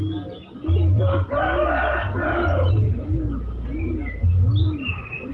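Market birds calling: small birds chirping throughout, and a louder rooster crow about one to two and a half seconds in, over a low pulse that repeats evenly.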